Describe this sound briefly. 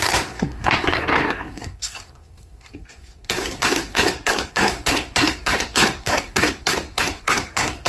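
A deck of oracle cards being shuffled by hand.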